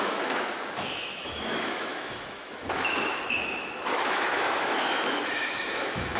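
Squash rally: several sharp hits of the ball off rackets and the court walls, echoing in the enclosed court, with short squeaks from shoes on the wooden floor.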